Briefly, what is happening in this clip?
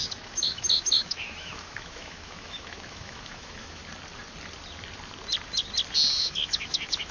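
Songbirds calling.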